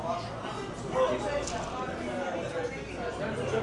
Kallidromiou road, Athen - street cafe ambience
friendly cafe in Kallidromiou road, on a Saturday early afternoon. 2nd visit here, for a greek coffee.
(Sony PCM D50)